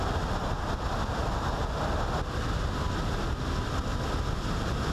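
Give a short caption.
Steady rush of wind on the microphone mixed with road and tyre noise from a vehicle moving at speed.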